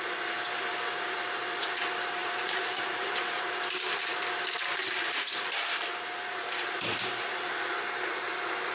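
Food dehydrator's fan motor running with a steady hum, while its plastic trays are handled and stacked, clattering between about three and a half and five and a half seconds in, with a knock about six and a half seconds in as a tray is set down.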